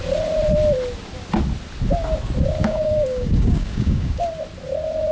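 A dove cooing, three times: each call is a short higher note followed by a longer steady lower note that drops off at its end, repeating about every two seconds. A single sharp click about one and a half seconds in.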